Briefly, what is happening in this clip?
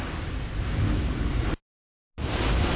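Heavy summer thunderstorm downpour: a dense, steady rush of rain and wind with a low rumble underneath.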